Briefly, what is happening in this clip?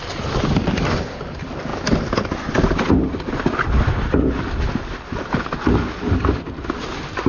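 Rummaging in a metal dumpster: cardboard boxes and bagged items shifted and pulled about, with irregular knocks, scrapes and crinkling.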